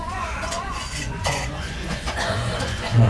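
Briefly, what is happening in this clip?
Indistinct voices in the room and people moving about, with light clinks and knocks as something is shifted, as when an instrument is being brought forward and set down.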